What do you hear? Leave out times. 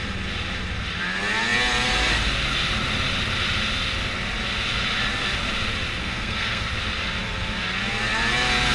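Snowmobile engine running under way.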